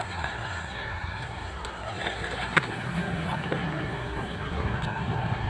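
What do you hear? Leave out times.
Outdoor background noise with many scattered faint calls.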